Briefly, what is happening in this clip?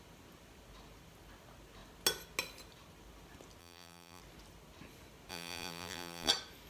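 Metal spoon clinking against a ceramic soup bowl.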